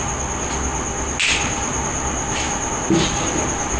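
A sharp click about one and a half seconds in and a fainter knock near the end, over a faint steady high-pitched tone.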